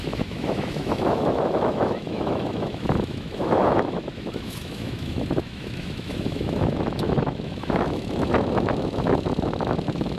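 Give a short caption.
Wind buffeting the microphone in gusts on a moving motorboat, over the boat's engine running.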